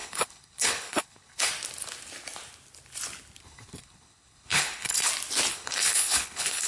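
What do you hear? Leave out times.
Slime being squished and stretched by hand, giving irregular bursts of sticky crackles and clicks separated by short pauses.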